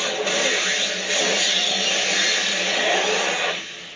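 Soundtrack of an anime episode: a dense, steady mix of score and action effects, which cuts off abruptly just before the end as playback stops.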